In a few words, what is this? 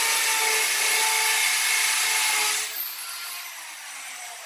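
electric drill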